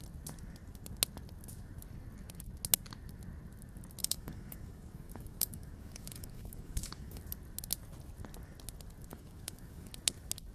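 Wood fire burning in a campfire ring, crackling with irregular sharp pops over a low steady rumble, a few pops much louder than the rest.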